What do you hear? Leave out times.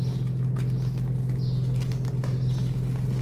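Hands crushing and crumbling soft homemade gym chalk blocks into powder.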